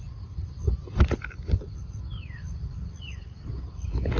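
Young macaque eating a ripe mango: a few wet clicks and one sharp tap about a second in, and a louder noisy burst of chewing and handling near the end. Two short falling bird chirps sound in the middle.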